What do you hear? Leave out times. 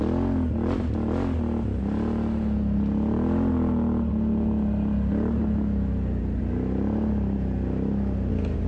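ATV engines running, revving up and down, with a steady low rumble.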